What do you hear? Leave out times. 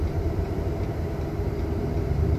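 Idling bus engine heard from inside the cabin.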